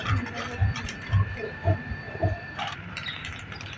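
Wooden rolling pin rolled back and forth over dough under a plastic sheet, with soft crinkling of the plastic and a low bump about twice a second.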